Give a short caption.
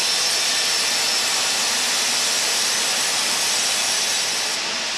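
Band sawmill running and cutting through a log, a loud, steady, even noise.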